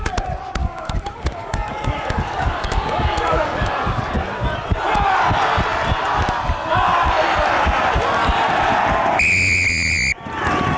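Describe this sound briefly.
Players and spectators shouting and cheering as a try is scored.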